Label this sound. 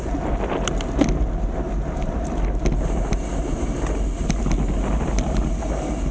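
wind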